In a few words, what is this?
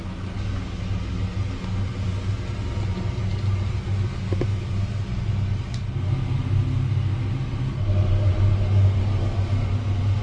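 rumble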